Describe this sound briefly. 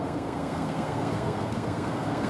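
A large general cargo ship passing close by, its low drone mixed with the rush of water and wind on the microphone.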